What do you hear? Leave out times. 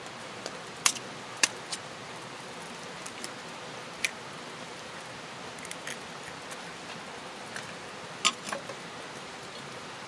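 Eggs being cracked with a knife into a wooden bowl and small kitchen utensils clinking: scattered sharp taps and clinks.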